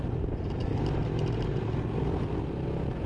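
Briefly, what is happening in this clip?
Motorcycle engine running steadily while riding along a street, heard from the rider's seat, with road and wind noise.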